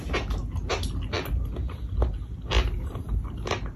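A person chewing soft melon flesh close to the microphone, the chewing sounds coming in short irregular bursts, about two a second.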